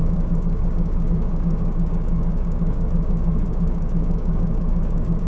Tallinn, Baltijaam Tallinn-Tartu train engine - Tallinn, Baltijaam Tallinn-Tartu train engine (recorded w/ kessu karu)
hidden sounds, rattling of an access plate to the engine of a Tallinn-Tartu train at Tallinn's main train station.